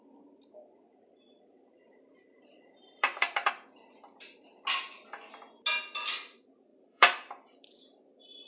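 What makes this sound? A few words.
glassware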